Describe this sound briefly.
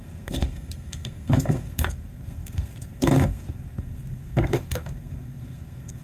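Blue one-handed plastic bar clamps being ratcheted tight, released and set down, with wooden box parts knocked on the bench.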